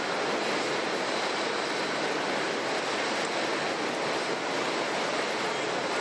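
Steady, loud rushing noise that holds at one level throughout, with no pitch and no rhythm.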